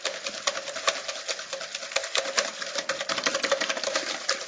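Ghee and sugar being beaten together by hand in a bowl, the utensil clicking against the bowl in a rapid, even rhythm of several strokes a second as the fat and sugar are creamed.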